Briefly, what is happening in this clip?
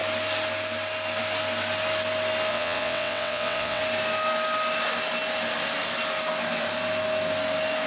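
Steady whir of a small electric motor with a constant tone and hum that runs without change.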